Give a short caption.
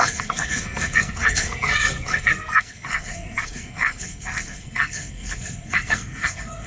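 Cumin seeds being ground wet on a flat stone slab with a stone roller (sil-nora): rhythmic rasping scrapes of stone on stone in spells, with a few short pauses.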